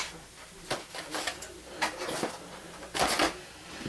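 Cardboard boxes of a model train set being set down and shuffled on a blanket: a few short knocks and rustles, the loudest about three seconds in.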